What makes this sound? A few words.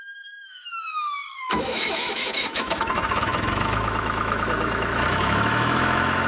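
siren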